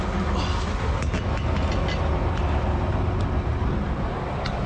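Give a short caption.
John Deere combine running steadily during corn harvest: a low, even machine rumble heard from out on the machine rather than inside the cab. A few light clicks and knocks sound over it.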